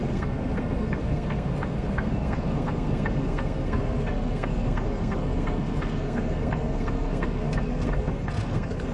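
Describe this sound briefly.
Semi truck's diesel engine running as it drives slowly, heard from inside the cab: a steady low rumble.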